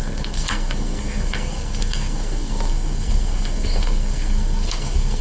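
Scattered light clicks and cracks of raw crab shell being picked apart by hand.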